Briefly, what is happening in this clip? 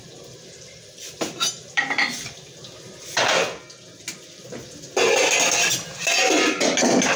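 Steel kitchen utensils clattering and clinking at a gas stove, a string of separate knocks and taps.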